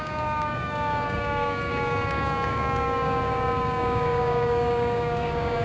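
Fire-rescue vehicle siren in one long, slow wail falling gradually in pitch, with a second steady siren tone joining about two seconds in, over the low rumble of the passing trucks.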